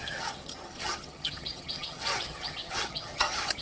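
Birds chirping with many short, high, repeated calls.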